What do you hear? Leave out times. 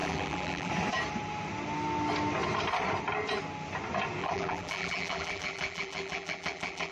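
Hydraulic breaker on a Doosan DX200A excavator hammering rock.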